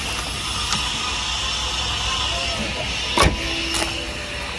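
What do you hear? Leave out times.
Sharp clicks and knocks of a Volkswagen Polo hatchback's boot and rear door latches being worked as they are opened, over a steady low background noise.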